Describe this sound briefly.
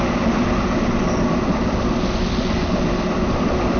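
Passenger train running at speed, heard through an open window of its own carriage: a loud, steady rumble of wheels running on the rails.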